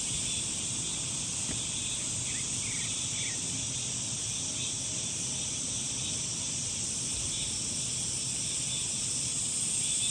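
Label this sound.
cicada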